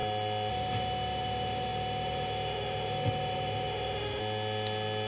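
Steady electrical hum from a home-built three-phase inverter rig driving a mains-rated AC motor at close to 300 V on the DC bus. It holds several fixed tones, and the builder thinks the magnetic cores are saturated at this voltage.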